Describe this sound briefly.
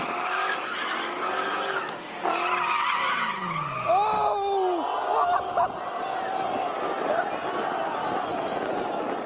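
Tyres squealing as a car spins donuts, the engine revving up and down in sweeps.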